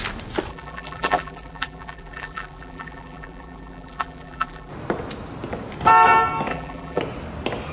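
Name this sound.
car horn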